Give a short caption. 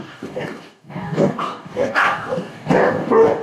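A Shar Pei and a Boston Terrier play-fighting.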